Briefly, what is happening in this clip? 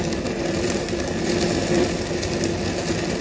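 Marinated chicken pieces sizzling and crackling as they are charred in tongs over an open gas burner flame.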